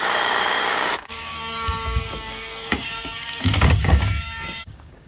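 Bauer 20-volt cordless reciprocating saw cutting through a fiberglass boat bulkhead. The cutting is loudest for about the first second, then the saw runs on more lightly with a steady motor whine, with a few low knocks around four seconds in. It stops about five seconds in.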